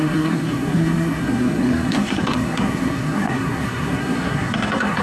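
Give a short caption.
A prinia's beak and wings tapping and striking against window glass in irregular sharp ticks, sometimes several in quick succession, as the bird tries to get through the pane. A steady low engine-like hum runs underneath.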